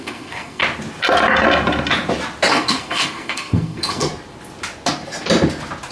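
Plastic clicks, knocks and light clatter of a hand blender being plugged in and handled over a plastic beaker, with one louder burst of handling noise about a second in.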